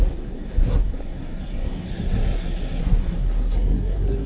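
Low engine and road rumble heard from inside a moving vehicle's cab, with two knocks about a second apart as the wheels cross bars laid across the road.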